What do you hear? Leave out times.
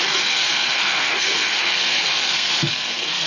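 Kitchen faucet running steadily into a stainless steel sink, the water draining freely through a drain just cleared of a clog.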